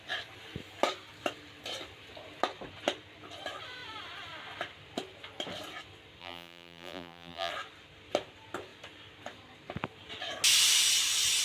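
Steel spoon stirring and scraping a spiced boiled-potato filling in a metal pan on the heat, with irregular clinks of metal on metal over a faint sizzle of oil. Near the end a loud steady hiss comes in for about a second.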